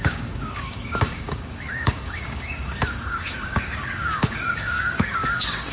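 Basketballs bouncing on a hard court: sharp thuds at uneven intervals, about one a second at first and then closer together, with a run of short, wavering high squeaks in the middle and latter part.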